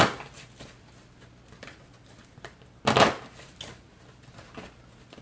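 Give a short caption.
A deck of tarot cards being shuffled by hand.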